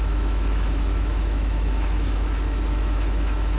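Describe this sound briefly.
Oil drilling rig machinery running with a loud, steady low drone.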